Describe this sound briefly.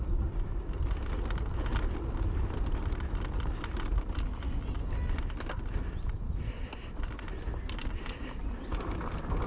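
Fat-tyre e-bike ridden over a sandy dirt trail, heard from the bike: a steady low rumble of riding noise with frequent rattling clicks. The rattle on this bike comes mostly from the chain hitting the frame, which has no chainstay protector or clutch derailleur.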